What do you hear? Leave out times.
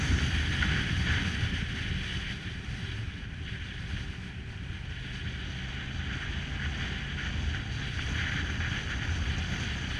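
Motorcycle ride heard from a handlebar-mounted camera: wind buffeting the microphone in a steady loud hiss over the bike's low engine rumble.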